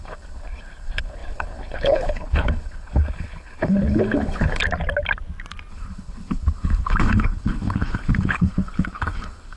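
Water sloshing and bubbling around a waterproof action camera dunked and moved underwater by a swimmer, muffled, with a constant low rumble and many short knocks and clicks against the housing.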